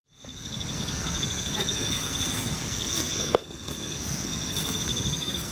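Insects trilling steadily in two high continuous tones, one of them pulsing rapidly, over a low rumbling background; the sound fades in from silence just after the start. A single sharp knock is heard about three and a half seconds in.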